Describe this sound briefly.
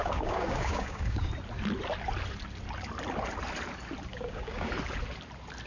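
Water sloshing against a kayak in irregular bursts over a steady low rumble.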